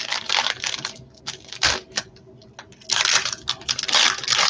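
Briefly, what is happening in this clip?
Donruss football trading cards being shuffled and flipped through in gloved hands: bursts of crisp papery rustling and clicking.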